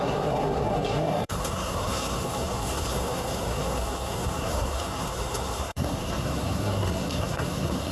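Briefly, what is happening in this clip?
Kitchen sounds in short cuts.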